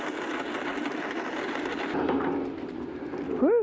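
Walk-behind drop spreader rattling steadily as it is pushed across the lawn, its wheels and agitator turning while it drops milky spore granules. It is cut off by a short pitched call near the end.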